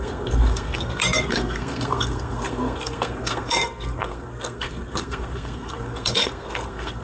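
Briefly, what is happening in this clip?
Two people eating spicy adobo chicken feet by hand: chewing and mouth sounds, with scattered clicks and clinks of a spoon against plates and a glass bowl.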